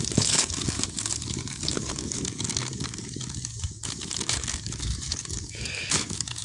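Small plastic spice packet crinkling in the hands as it is opened and emptied, in quick irregular crackles that are busiest in the first half.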